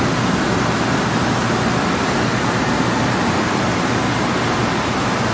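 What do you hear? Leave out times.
MPS EF510 eight-colour flexographic label press running: a steady, loud, even rushing noise with a low hum underneath.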